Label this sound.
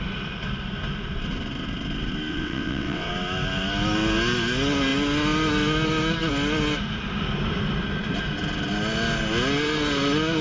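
dirt bike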